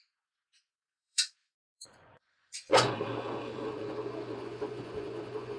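A sharp clink and a brief scrape, then a click about two and a half seconds in as a homemade lathe is switched on: its motor and spindle start and run with a steady hum and whir while the three-jaw chuck spins.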